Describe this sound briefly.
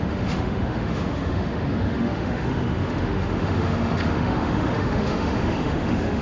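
Steady city street traffic noise: a low rumble of vehicles on the roadway, with a couple of faint clicks.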